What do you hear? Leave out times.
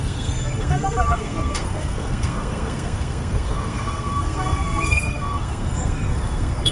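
Roadside street traffic: a steady rumble of motorcycle and car engines.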